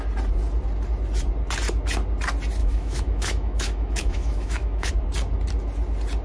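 A deck of tarot cards shuffled by hand: quick, irregular snaps and slides of the cards, over a steady low hum.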